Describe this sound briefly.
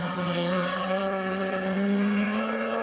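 Citroën Saxo rally car's engine held at high revs through a hairpin, one steady note climbing slightly.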